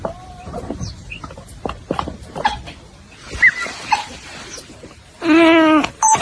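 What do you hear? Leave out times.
A gosling peeping a few times in short chirps, among light clicks and rustling.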